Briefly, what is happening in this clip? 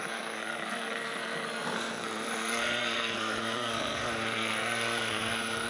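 Nitro (glow-fuel) RC car engine idling steadily. It runs at one even pitch.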